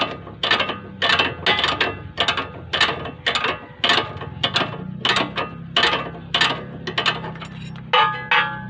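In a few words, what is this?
ratchet wrench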